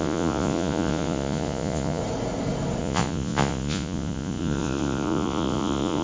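Steady noise of a commercial kitchen wok station: a gas wok burner flaming under the extractor hood. Three sharp knocks come about two and a half to three and a half seconds in.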